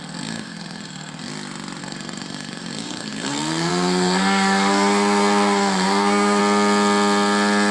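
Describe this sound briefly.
A radio-control model airplane's O.S. glow engine running.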